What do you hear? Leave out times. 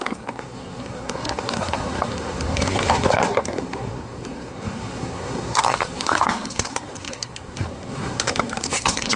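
A car tyre rolling over and crushing small objects on asphalt: four separate bursts of cracking and crunching.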